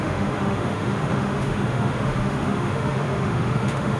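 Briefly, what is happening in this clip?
A steady low machine hum with a noisy hiss over it, running without change.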